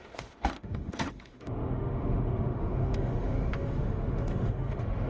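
A few sharp knocks and clicks, then, suddenly, a steady low rumble of a car driving, heard from inside the cabin.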